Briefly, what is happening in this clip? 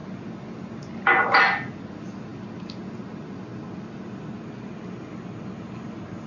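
Wooden spoon stirring thick, wet waffle batter in a glass bowl, soft and squishy, over a steady low hum.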